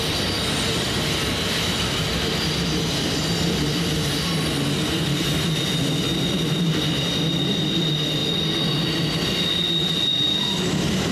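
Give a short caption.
Amtrak Superliner bilevel passenger cars rolling past on a curve, their steel wheels squealing against the rail in several high steady tones that fade in and out over a continuous low rumble of wheels and trucks.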